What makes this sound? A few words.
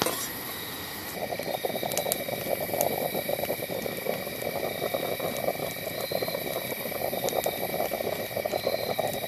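percolator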